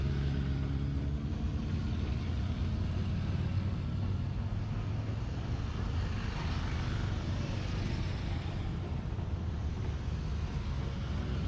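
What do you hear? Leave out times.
A string of motorcycles, sport bikes and large touring cruisers, riding slowly past one after another, their engines running in a continuous rumble that rises and falls in pitch as each bike goes by.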